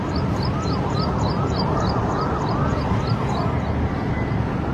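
Steady rumble of vehicle and road noise. Over it, for about three seconds, a rising-and-falling call repeats about four times a second.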